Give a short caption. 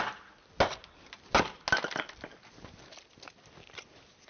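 Hatchet splitting a log of firewood on a wooden chopping stump.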